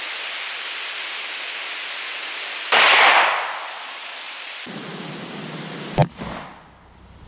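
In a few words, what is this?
pistol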